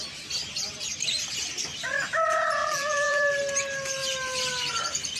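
Many small cage birds chirping, with a rooster crowing once in the middle: one long call of about three seconds that sinks slowly in pitch toward its end.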